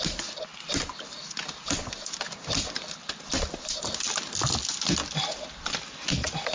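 Blade hacking at a mangrove prop root: a series of sharp, irregular knocks, roughly one a second, as the root is cut through.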